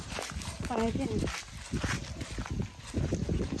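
Footsteps on dry sandy ground, with a short vocal sound about a second in and another near the end.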